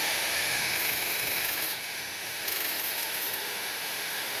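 Cordless rotary hammer drill running under load, its bit boring into a sliding-door track to fix it to the wall. A dense, rattling whir that starts suddenly, eases slightly about two seconds in, then carries a steadier motor hum.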